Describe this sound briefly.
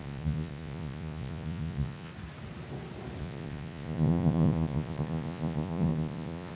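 Thunderstorm: steady rain hiss with several low rolls of thunder that swell and fade.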